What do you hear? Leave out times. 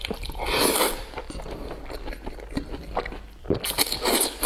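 Close-miked chewing and slurping of soft, saucy long green beans.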